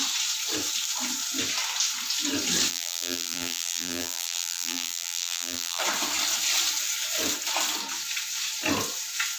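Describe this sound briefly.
Garden hose spraying water onto a wet concrete pig-pen floor and onto pigs, a steady hiss with splashing, while the pigs grunt over and over in short bursts.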